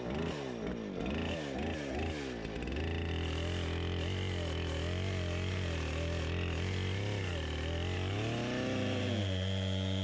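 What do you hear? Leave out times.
Two-stroke gas chainsaw cutting a dead lodgepole pine log.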